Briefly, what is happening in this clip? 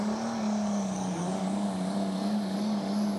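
A pulling tractor's engine held at full power through a pull.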